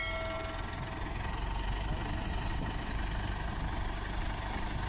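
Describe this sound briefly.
Mahindra 575 DI tractor's diesel engine idling.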